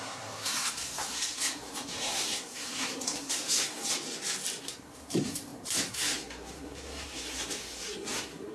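A large OSB wood sheet being handled and pushed into place against a wall: scraping and rubbing with scattered clicks, and two sharp knocks about half a second apart a little after halfway.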